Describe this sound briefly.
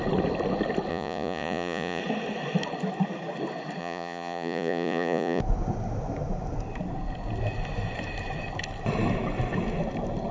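Underwater ambience recorded on a diving camera: a steady, muffled rushing and gurgling of water that swells and eases irregularly.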